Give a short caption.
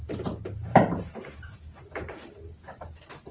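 Hood insulation pad rustling and scraping against the underside of a hood as it is pressed into place and its push-in fasteners are worked into their holes. A few sharper knocks and clicks stand out.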